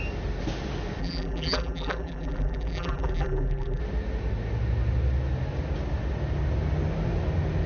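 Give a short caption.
Bus door chime.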